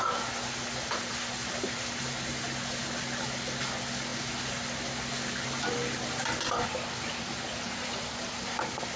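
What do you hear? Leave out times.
Kitchen utensils and cookware clinking and knocking.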